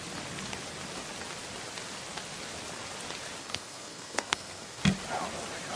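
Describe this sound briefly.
Steady rain falling on the forest, an even hiss.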